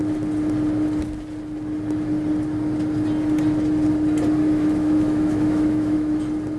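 Airbus A330-300 cabin noise while taxiing: the engines running at idle under an even rush of noise, with a steady mid-pitched hum throughout. It fades out at the very end.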